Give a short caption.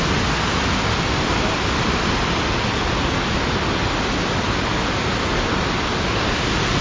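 Waterfall rushing.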